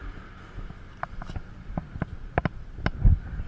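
Scattered light clicks and taps over faint steady background noise, with two sharper clicks near the end.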